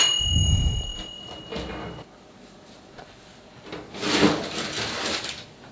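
Countertop toaster oven door pulled open with a clunk and a short metallic ring. From about three and a half seconds in, the metal baking tray slides out along the oven rack.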